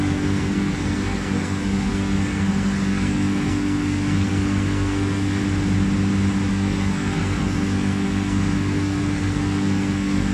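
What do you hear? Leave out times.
Steady machine hum: a low drone that slowly swells and fades a little, over a steady hiss.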